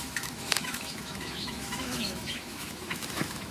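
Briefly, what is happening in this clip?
Trapped bulbuls fluttering and giving short chirps inside a cloth-covered cage.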